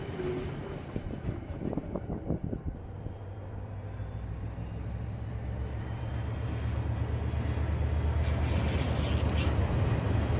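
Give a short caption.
KiwiRail freight train passing: wagon wheels clattering over the rail joints.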